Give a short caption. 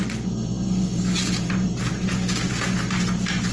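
Bubble wrap and packaging crinkling and crackling in many short clicks as hands unpack a grill from its box, over a steady low hum.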